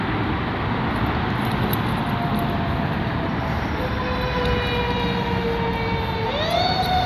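A faint siren holding a long, steady wailing tone from about two seconds in, sliding up in pitch near the end, over a steady rushing noise.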